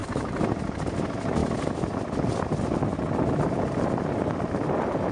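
Kawasaki KLR single-cylinder dual-sport motorcycle running steadily at riding speed, heard from the pillion, with wind buffeting the microphone.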